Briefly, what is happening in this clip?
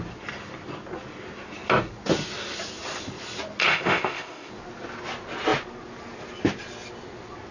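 Hardwood table legs and clamps being handled on a workbench: a string of sharp, separate knocks and clacks of wood and clamp parts.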